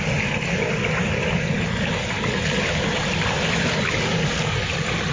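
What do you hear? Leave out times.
Large waterfall and the cascades below it rushing.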